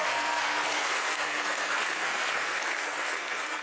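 Audience applauding at the end of a live country-gospel band set, with a voice or two calling out near the start. The applause fades down near the end.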